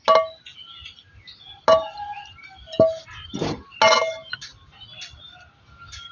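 A metal wok clinking against a ceramic plate as a stir-fry is tipped and scraped out: four sharp clinks with a short ring, about a second apart, and a softer scrape between the last two.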